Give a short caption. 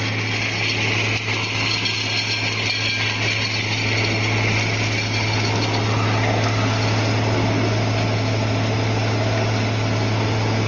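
Vacuum excavation truck running at full suction: a steady low engine and blower drone under a constant rush of air being drawn up the metal suction tube in the trench.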